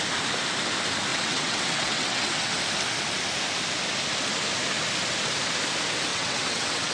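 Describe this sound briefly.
Cascading waterfalls and rapids rushing over rock slabs: a steady, even roar of falling water that does not change.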